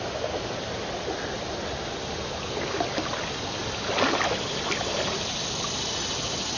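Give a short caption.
Shallow creek water running and trickling steadily.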